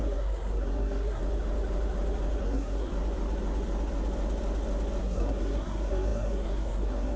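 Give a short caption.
TEM2 shunting locomotive's diesel engine running steadily under load on a water load rheostat, heard inside the cab as a loud, even drone with a steady whine over it. The engine is being run in after a major overhaul.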